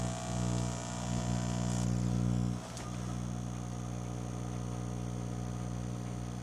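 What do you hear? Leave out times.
Microwave oven running with a steady electrical hum while a pocket LCD TV cooks inside.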